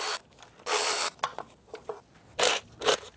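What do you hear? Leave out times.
Cordless power tool spinning a socket on a long extension to run bolts out, in short bursts.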